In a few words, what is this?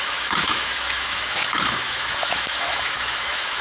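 conveyor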